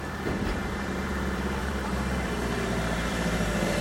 Soundscapes > Urban
Recording number 2 of Lichfield city centre using my new Roland CS-10EMs.
people, field-recording, soundscape, ambience, public, city-centre, lichfield